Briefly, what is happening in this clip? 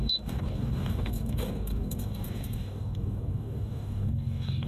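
Inside the cab of a 2019 Ford F-150 with a 3.5-litre EcoBoost V6, driving: a steady low engine and road hum.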